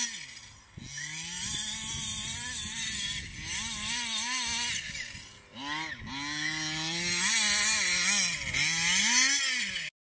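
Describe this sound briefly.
26cc two-stroke petrol engine of a 1:5 scale RC buggy revving up and down over and over as it is driven.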